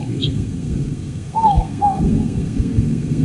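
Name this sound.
thunder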